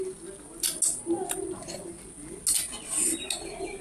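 A few short, sharp clicks: one, then two close pairs, over a faint low murmur.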